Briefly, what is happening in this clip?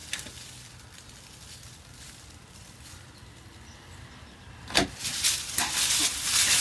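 Plastic carrier bag rustling and a hand tool scraping as a wasp nest is hacked loose from a ceiling into the bag.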